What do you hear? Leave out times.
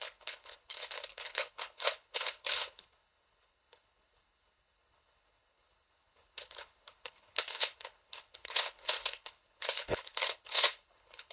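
A 3x3 speedcube being turned fast: dense bursts of rapid plastic clicking and clacking, broken by short pauses.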